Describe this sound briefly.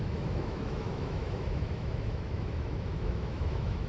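Turbulent water rushing and churning out of a dam spillway, a steady, loud, unbroken noise.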